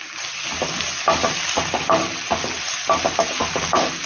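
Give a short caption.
Chopped vegetables sizzling in hot oil in a wok.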